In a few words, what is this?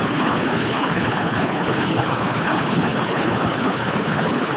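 waterfall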